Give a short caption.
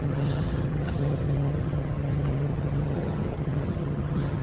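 Steady low machinery hum, a few steady droning tones over a low rumble, with a few faint knocks scattered through it.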